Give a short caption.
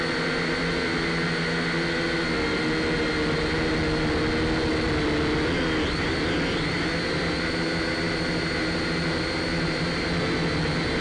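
A drone's electric motors and propellers whining steadily in flight, heard through its own camera, with the pitch shifting a little now and then as it manoeuvres.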